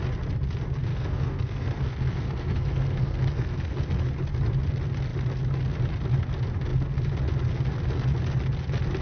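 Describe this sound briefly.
Heavy rain pelting a car's roof and windshield, heard from inside the cabin over a steady low rumble from the car.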